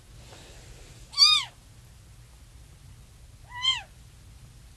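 Newborn kitten mewing: three short, high-pitched cries, a faint one at the start and two louder ones about one and three and a half seconds in.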